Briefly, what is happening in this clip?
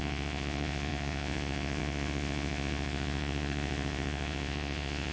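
Kawasaki Ninja 250 Fi's parallel-twin engine idling steadily at an even pitch, running smoothly.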